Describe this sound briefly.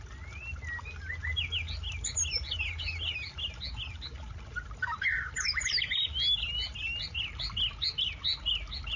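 Caged tledekan gunung songbird singing: short phrases of quick, high, rapidly repeated whistled notes, separated by brief pauses, with some sharp short chips between them.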